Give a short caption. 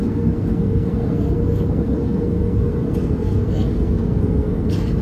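Steady cabin drone of an Airbus A330neo taxiing, its Rolls-Royce Trent 7000 engines at low power, with a constant hum tone in it and background voices in the cabin.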